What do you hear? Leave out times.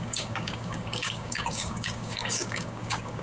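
Close-up wet eating sounds of stewed ox feet eaten by hand: sticky chewing, lip smacks and sucking on the gelatinous meat, heard as a steady string of short wet clicks.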